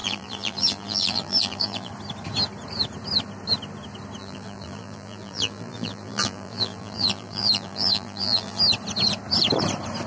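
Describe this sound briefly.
A brood of young chicks peeping.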